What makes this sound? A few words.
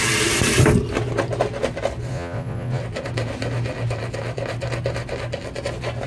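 shaving brush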